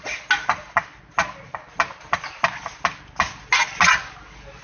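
Metal spoon stirring minced chicken larb in a plastic basin: a run of irregular clicks and clacks as the spoon knocks and scrapes the basin, loudest about four seconds in.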